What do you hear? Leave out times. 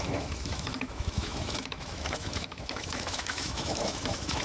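DUOTTS C29 electric mountain bike riding over a rough forest dirt track.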